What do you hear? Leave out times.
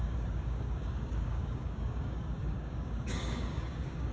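A steady low rumble throughout.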